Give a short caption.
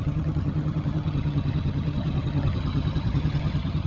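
Honda CBR500R's parallel-twin engine running at low revs, a steady, even beat.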